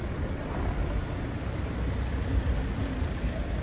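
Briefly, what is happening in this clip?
City street traffic noise, steady and low-pitched, as a small car drives past close by.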